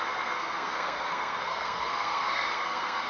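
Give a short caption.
Airbus A320-family airliner's twin jet engines running steadily at low power as it taxis along the runway: a continuous engine whine and rush.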